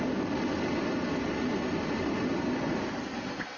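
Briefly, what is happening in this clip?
Homemade venturi propane burner running with a long open flame, a loud steady rush.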